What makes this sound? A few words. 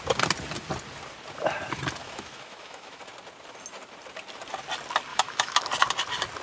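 object handling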